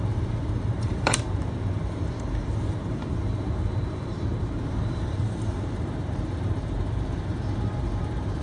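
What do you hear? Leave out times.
Steady low background rumble and hum.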